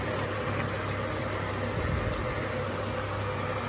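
Induction cooktop running under a pan, a steady fan hum and hiss.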